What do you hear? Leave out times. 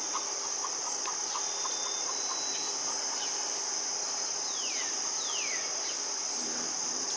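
Steady high-pitched outdoor insect chorus.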